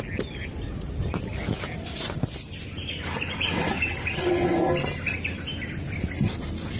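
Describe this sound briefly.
Insects, like crickets, chirping in a steady, high-pitched drone.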